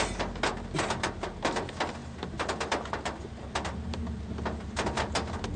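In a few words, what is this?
rain on car roof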